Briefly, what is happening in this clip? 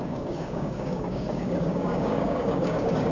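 Steady background hum of a store with faint, indistinct voices.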